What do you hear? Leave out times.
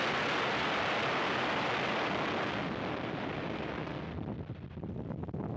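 Falcon 9's nine Merlin 1D first-stage engines at full thrust on liftoff: a loud, dense, steady rumble.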